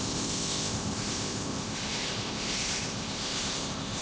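NSW R class steam locomotive R766 moving slowly as a light engine, its exhaust coming as regular hissing chuffs about once a second. Steam hisses steadily from the open cylinder drain cocks.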